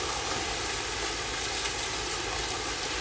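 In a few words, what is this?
wasps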